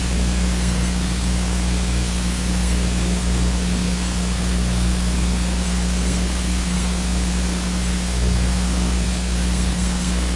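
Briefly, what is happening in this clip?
Steady hiss and static with a low electrical hum from a blank audio track, carrying no sound of the performance.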